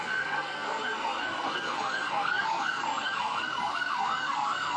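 Emergency vehicle siren: a slow rising wail holds at its top note, then about a second in switches to a fast yelp sweeping up and down about three times a second.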